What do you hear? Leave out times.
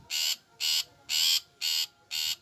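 Long-tailed shrike (cendet) calling.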